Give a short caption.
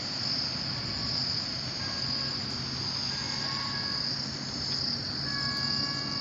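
Insects calling in a steady, high-pitched chorus that keeps up without a break.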